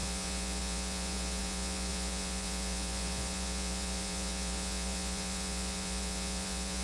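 Steady electrical mains hum with a buzzy stack of overtones, unchanging throughout.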